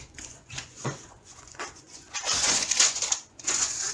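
Clear plastic cover film on a rolled diamond-painting canvas crinkling and rustling as hands press and smooth the canvas flat, in irregular bursts that grow denser and louder about halfway through.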